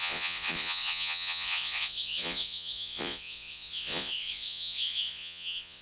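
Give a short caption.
Soft birdsong ambience, many short chirps, with a scattering of light taps, several in quick runs of two or three.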